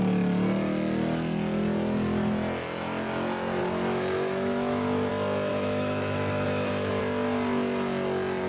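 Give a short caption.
Holden Commodore doing a burnout: the engine is held at high revs with the rear tyres spinning.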